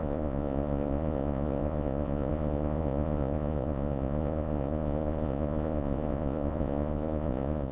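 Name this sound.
diesel engine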